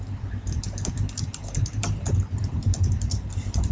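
Typing on a computer keyboard, a quick run of keystroke clicks, over a steady low hum.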